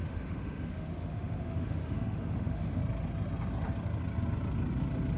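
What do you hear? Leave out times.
Kubota tractor diesel engines running steadily.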